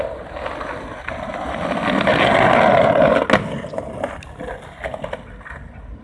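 Skateboard wheels rolling on asphalt, the rolling growing louder as a skater passes close by, then one sharp clack of the board about three seconds in, followed by quieter rolling and a few light clicks.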